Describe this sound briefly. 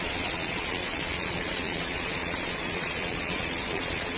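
Rushing water of a rocky mountain stream and low waterfall.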